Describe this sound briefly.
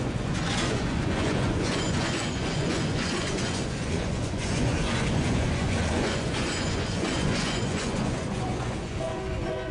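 Train rolling past close by, its cars' wheels clattering steadily over the rail joints.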